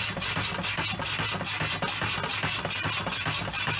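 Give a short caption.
Manchester Rapidor vintage power hacksaw cutting steel bar, its blade rasping back and forth in a steady, even rhythm over a low hum.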